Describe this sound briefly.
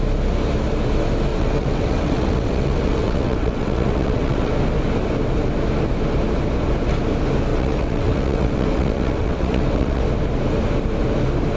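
Honda Civic Type R's 2.0-litre turbocharged four-cylinder idling steadily through a Remus cat-back exhaust, a deep even rumble after the revs have dropped back.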